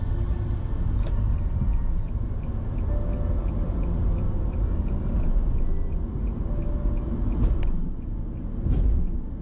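Car driving through city traffic: a steady low road and engine rumble, with two sharp knocks about seven and a half and eight and a half seconds in.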